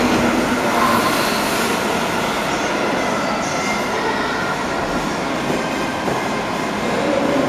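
Steady rushing background noise of a gym hall.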